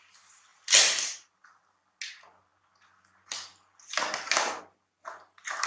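Hard plastic knocking and scraping on a tiled floor, from a plastic plate and stool being handled, in a string of irregular clatters. The loudest comes about a second in, and a cluster of knocks follows around four to five seconds.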